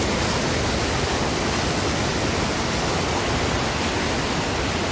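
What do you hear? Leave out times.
A waterfall pours into a rock pool of a mountain river gorge with a loud, full rush of white water.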